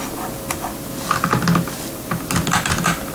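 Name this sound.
computer keyboard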